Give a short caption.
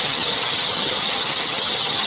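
Pieces of fish rubbed with salt and turmeric deep-frying in a large iron kadai of hot oil: a steady, loud sizzle.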